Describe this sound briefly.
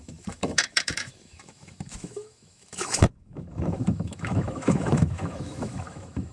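Knocks, scuffs and rustling on a boat deck close to the microphone, as the angler moves about with his trouser leg brushing against it.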